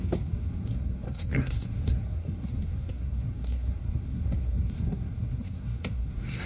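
Scissors snipping through printer paper in short, scattered cuts, with light paper handling, over a low steady hum.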